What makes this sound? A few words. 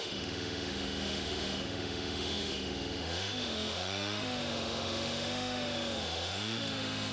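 chainsaw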